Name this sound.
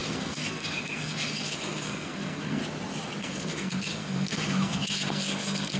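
handling noise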